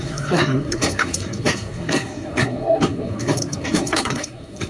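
Handling noise from a plastic clip charger and its red leads with metal alligator clips: irregular clicks and taps as it is turned over and the cables are picked up, the loudest about four seconds in, over a steady low hum.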